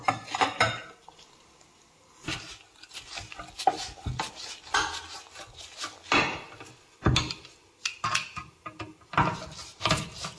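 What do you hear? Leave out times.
Small clicks and scrapes of a screwdriver bit driving the little screws that hold the dial to a cast-iron scale.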